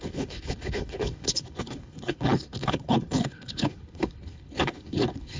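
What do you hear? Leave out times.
A screwdriver scraping and picking crumbly old styrofoam insulation out of a pop-up camper's roof panel, a steady run of quick, irregular scratches and clicks.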